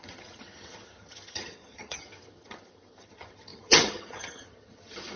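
Wire pet cage door being shut and fastened: light rattling and small clicks, then one loud metal clack just after three and a half seconds in.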